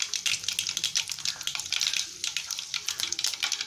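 Mustard seeds popping and crackling in hot oil in a steel kadai, with fenugreek seeds and two dried red chillies sizzling alongside: the tempering stage of a South Indian curry. Quick, irregular sharp pops over a steady sizzling hiss.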